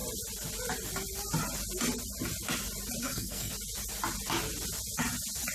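Minced onions sizzling in oil in a frying pan while being stirred: a steady hiss with repeated sharp knocks and scrapes of the utensil against the pan.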